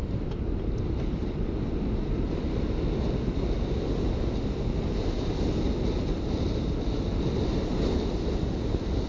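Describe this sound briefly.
Wind rushing over the camera microphone as a mountain bike rolls fast down a paved street, with road rumble.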